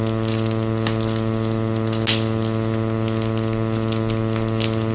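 Steady electrical mains hum on the recording. Over it come faint clicks and rustles of plastic being handled, and one sharp click about two seconds in as a colostomy pouch is snapped onto its wafer.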